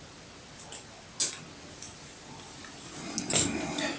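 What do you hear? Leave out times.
Surgical scissors snipping through a pit bull's ear along a cropping clamp: about half a dozen short, sharp clicks at uneven intervals.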